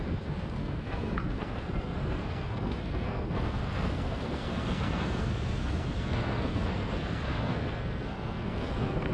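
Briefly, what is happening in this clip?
Wind buffeting a helmet or chest camera's microphone during a fast mountain-bike descent, mixed with the steady rumble of tyres on a rough dirt trail and small irregular knocks from the bike.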